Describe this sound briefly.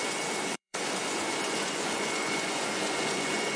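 Steady mechanical noise of a facial tissue folding machine and its production line running, with a faint steady whine on top.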